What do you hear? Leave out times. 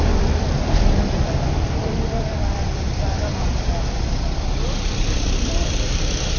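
Road traffic with bus engines running close by.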